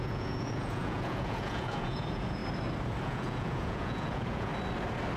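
Loud, steady roar and sizzle of shrimp-topped bread slices deep-frying in a pot of hot oil over a gas burner, with a deep rumble underneath.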